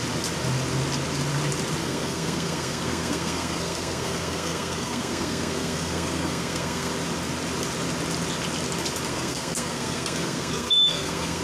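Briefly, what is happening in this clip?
Steady hum of a running kitchen appliance.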